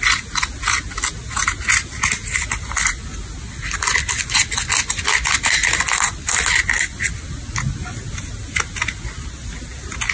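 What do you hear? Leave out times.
Crisp taps and scratching as a metal stylus crushes and scrapes pressed eyeshadow in a small plastic palette. The taps come irregularly.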